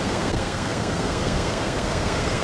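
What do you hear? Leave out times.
Steady rushing noise of air and engines inside the cargo hold of a C-17 Globemaster flying with its rear cargo ramp open.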